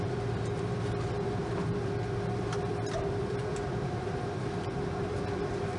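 Steady drone of an airliner heard from inside the passenger cabin: a constant low hum with a steady mid-pitched tone running through it.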